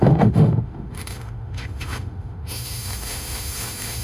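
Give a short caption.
A plastic car trim panel is handled and scraped on a folding table in two short bouts.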